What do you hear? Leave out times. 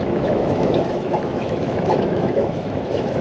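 A small aluminium boat under way at trolling speed: a steady low rumble of water washing against the hull, with the outboard running slowly.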